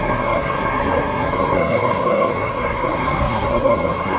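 M270 MLRS rocket launcher running with a steady mechanical drone and whine while its boom hoist lifts a rocket pod during reloading. Faint clicks come through about three and a half seconds in.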